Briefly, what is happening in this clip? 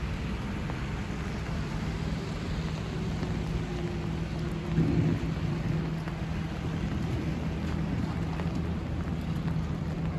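Steady rain hissing on wet pavement over the low rumble of city traffic and buses.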